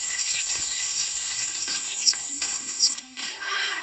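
Rural ambience: a steady high-pitched insect drone with scattered bird chirps, which cuts off abruptly about three seconds in. Near the end comes a short, wavering animal call with a rich, nasal tone.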